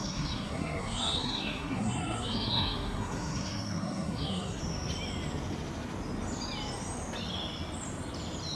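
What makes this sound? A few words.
birds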